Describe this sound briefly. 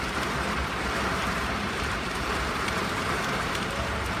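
Steady rain on a car windshield, heard from inside the car as an even hiss with a low rumble underneath.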